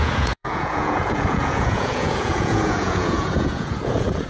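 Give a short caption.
A Ford Mustang drives past with a low engine rumble.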